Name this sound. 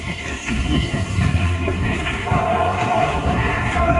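train ride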